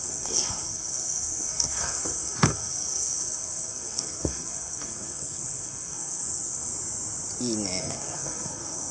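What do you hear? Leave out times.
Steady high-pitched chorus of insects, with a few sharp knocks and clicks of gear being handled on a boat deck.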